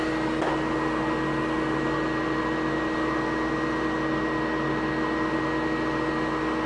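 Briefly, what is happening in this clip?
Shop vacuum running with a steady hum.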